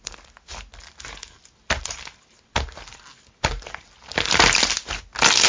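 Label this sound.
slime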